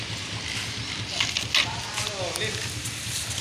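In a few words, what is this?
ambience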